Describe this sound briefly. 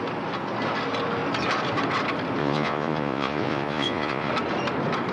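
Car assembly-line factory noise: a steady clattering din of conveyor and machinery, with scattered clanks and a few brief steady tones.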